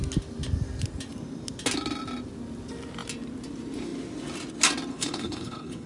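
A blackened metal pot being handled on top of a homemade sheet-metal wood stove, with a few dull knocks at the start and sharp metal clinks about two and five seconds in, over faint crackling of the wood fire.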